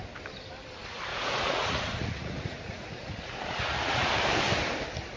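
Small waves breaking and washing up a sandy beach, two surges about three seconds apart, with wind buffeting the microphone.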